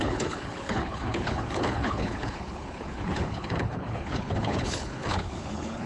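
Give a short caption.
Mack LR front-load garbage trucks working carts: the diesel engine revving up to drive the hydraulics, with a rising and falling whine, and repeated clanks and bangs as the arm grabs and dumps the carts.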